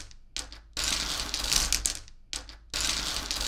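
Small rocks shuffled around in a decorative plate, grinding and clattering against each other and the plate. Three rushes of about a second or more each, with short pauses between them.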